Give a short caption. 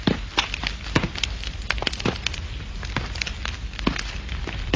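Dense crackling.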